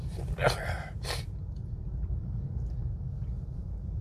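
A man coughing, two sharp coughs in the first second and a half, over a steady low rumble. The coughs come from an illness he is suffering from.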